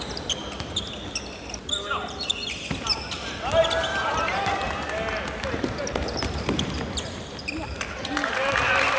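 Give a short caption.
Basketball bouncing on a hardwood gym floor, with sneakers squeaking as players run and cut.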